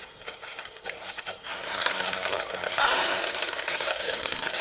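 Latex 260 twisting balloons rubbing against each other as ear twists are shifted on a balloon sculpture, a rough crackly rubbing that gets louder about three seconds in.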